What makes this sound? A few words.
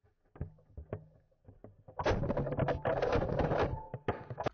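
shotgun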